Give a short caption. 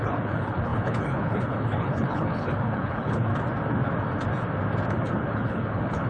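Steady rumble and rush of a high-speed bullet train running at speed, heard from inside the passenger carriage, with a few faint ticks over it.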